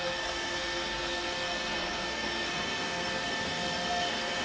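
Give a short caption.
Electric train on an overhead-wire line.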